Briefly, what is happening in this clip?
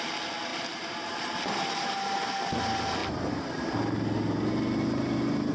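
Automatic ATV engine running as the quad is ridden.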